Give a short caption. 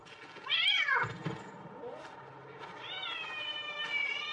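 A cat meowing.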